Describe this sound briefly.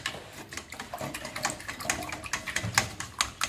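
Raw eggs being beaten with two spoons in a stainless steel bowl: quick, irregular clicks of the spoons against the bowl with the wet slap of the egg.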